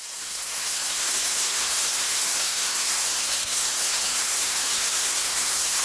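Steady rain, fading in over the first second.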